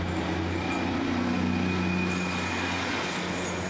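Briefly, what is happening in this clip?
Diesel multiple unit running in.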